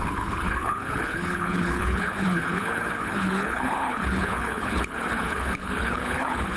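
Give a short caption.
A midget race car's engine heard from the car's own cockpit at racing speed, with tyre and dirt noise.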